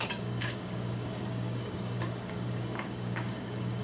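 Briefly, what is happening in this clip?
Steady low hum of a rolled-ice-cream machine's refrigerated steel pan.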